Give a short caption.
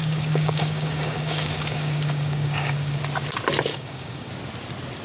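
A few light clicks and knocks of a knife and wooden utensils being set down on a wooden cutting board and log table.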